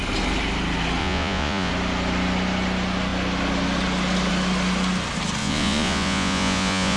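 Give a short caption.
Ride-on concrete power trowel running steadily as it works over fresh concrete, its engine giving an even drone.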